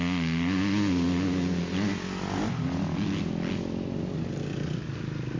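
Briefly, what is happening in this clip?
Husqvarna factory motocross bikes riding the track, their engines revving up and down through the gears.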